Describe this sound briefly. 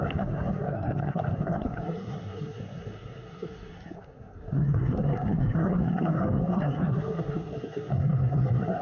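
Scuba diver breathing through a regulator underwater.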